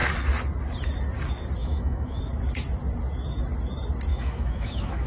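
Insects chirping steadily in a fast, high pulsing, with two sharp clicks about a second and a half apart near the middle.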